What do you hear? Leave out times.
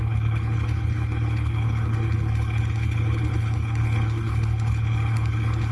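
Speedboat engine running steadily at cruising speed with an unchanging pitch, with water rushing along the hull as the boat runs under way.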